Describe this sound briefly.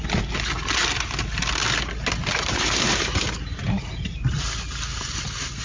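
Plastic shopping bags rustling and crinkling in irregular bursts as someone rummages through them.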